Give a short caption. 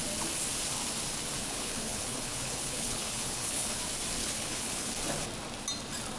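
Whole fish frying in oil on a flat-top teppanyaki griddle.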